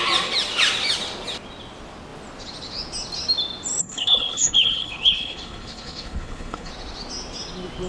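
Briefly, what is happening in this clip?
Red deer stag roaring in the rut.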